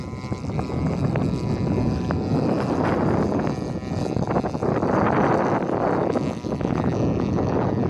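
Piper J3 Cub flying overhead with its engine running steadily, under loud wind buffeting on the microphone that swells twice in the middle.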